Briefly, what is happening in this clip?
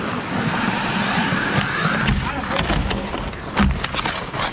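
Ice hockey play: skate blades scraping and carving on the ice, with many sharp clacks of sticks and puck and occasional thuds.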